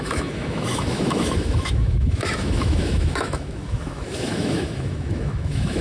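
Low wind rumble on the microphone, with small metallic clicks and knocks as the lid of a brass Trangia alcohol burner is taken off and handled. Two sharper clicks come near the middle.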